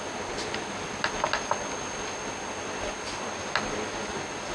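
Four quick clicks about a second in and one more a couple of seconds later, from the laptop's mouse and keys as a spreadsheet is worked, over steady room hiss.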